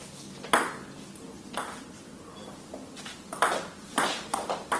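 Table tennis ball clicking as it is struck by bats and bounces on the table. Two single clicks come about a second apart, then a quick run of clicks from about three and a half seconds in, as in a rally.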